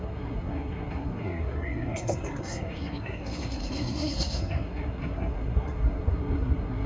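Fairy-wrens calling in a tree: scattered short high chirps, then a fast, very high trill lasting about a second near the middle.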